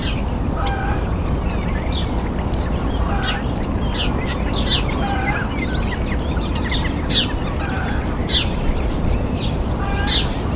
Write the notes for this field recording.
A bit windy but the ambience is there. Lots of starlings.